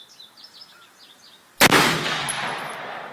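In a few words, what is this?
rifle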